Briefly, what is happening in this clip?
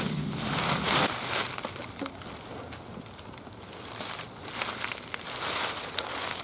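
Dry fallen leaves crunching and rustling under someone moving about and walking on the forest floor, in irregular bursts.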